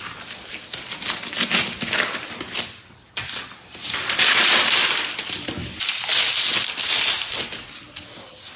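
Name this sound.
paper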